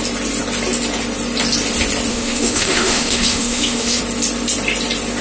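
Paneer-and-bread balls deep-frying in hot oil on a fairly high flame: a steady bubbling sizzle with scattered small crackles.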